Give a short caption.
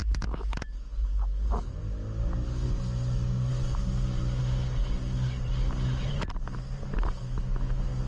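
Jet ski engine running at steady high revs, with low wind rumble on the microphone.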